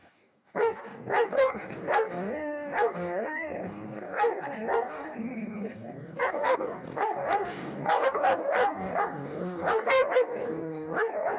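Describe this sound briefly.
Rhodesian ridgebacks barking over and over in quick volleys.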